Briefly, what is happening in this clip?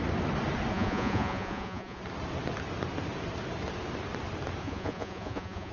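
Rain falling: a steady, even hiss.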